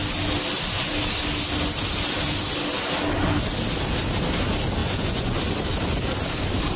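Leather-processing machinery running with a loud, steady mechanical noise. A steady hum drops out about three and a half seconds in, and the noise then carries on.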